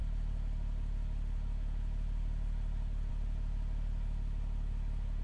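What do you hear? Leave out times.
Car engine idling steadily, with a low, even exhaust note.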